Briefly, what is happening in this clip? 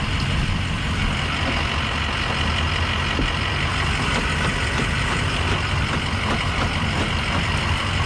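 Ford F-350's 6.0 turbo-diesel V8 idling steadily.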